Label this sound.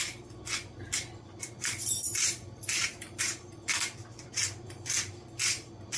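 spice shaker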